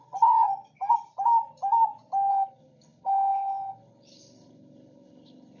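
Zebra dove (perkutut Bangkok) cooing: a run of five short, quick cooing notes, then one longer held note. A faint steady hum follows and cuts off suddenly near the end.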